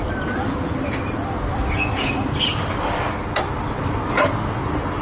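Birds chirping in the background, with two sharp knocks about three and a half and four and a half seconds in, the second louder, from clamps and blocks being set on a wooden guitar body.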